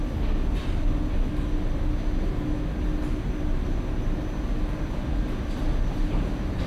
essen, gelände zeche zollverein, kohlenwäsche, rolltreppe
Auf der Rolltreppe zu der von Rem Kohlhaas umgestalten ehemaligen Kohlenwäsche auf dem Gelände des Weltkulturerbes Zeche Zollverein.
Projekt - Stadtklang//: Hörorte - topographic field recordings and social ambiences
13 November 2008, ~15:00